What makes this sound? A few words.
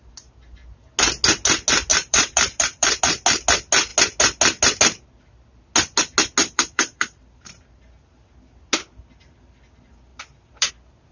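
spoon scraping can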